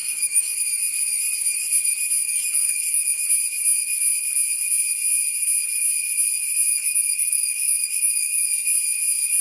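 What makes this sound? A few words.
cicada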